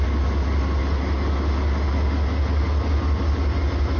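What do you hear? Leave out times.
GE AC44CW diesel-electric freight locomotives (16-cylinder engines) running as the freight train moves slowly past: a steady, heavy low engine drone over the rolling of freight-car wheels on the rails, with a faint steady whine.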